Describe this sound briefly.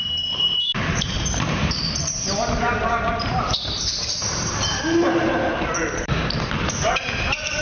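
A basketball game on a hardwood gym floor: the ball bounces with repeated thuds while players call out to each other, all echoing in the large hall.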